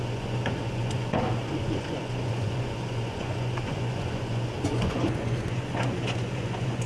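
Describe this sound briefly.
A steady low hum with a few scattered sharp knocks and clicks.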